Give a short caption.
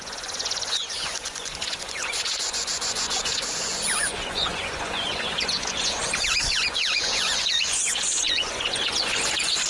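Two male masked weavers (Ploceus velatus) chattering.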